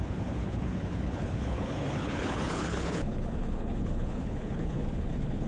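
Street traffic with vehicle engines running. A vehicle grows louder about two to three seconds in, then the sound cuts abruptly to a quieter, steady rumble.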